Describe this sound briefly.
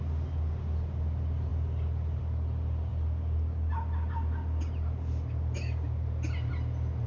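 Steady low rumble.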